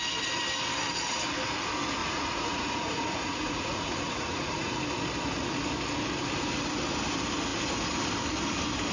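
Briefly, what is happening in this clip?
Band sawmill running, its blade cutting lengthwise through a log with a steady, even machine noise.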